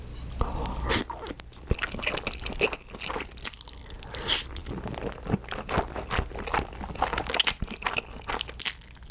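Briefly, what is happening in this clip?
Close-miked mouth sounds of eating jjajang instant noodles (Chapagetti): slurping and wet, crunchy chewing with many small clicks and squishes, over a steady low hum.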